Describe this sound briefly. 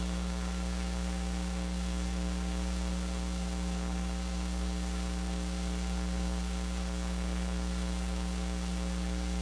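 Steady electrical mains hum with a faint hiss, unchanging throughout, with no other sound.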